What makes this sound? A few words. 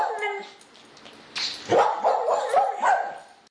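dog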